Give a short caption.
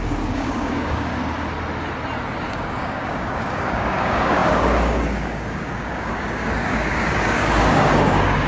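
Road traffic: cars passing one after another.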